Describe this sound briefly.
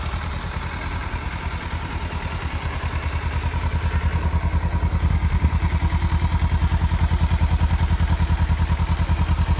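Kawasaki Z250's 250 cc inline two-cylinder engine idling steadily.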